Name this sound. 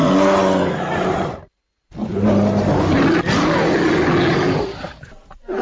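bear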